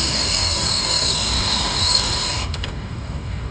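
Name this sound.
electric motor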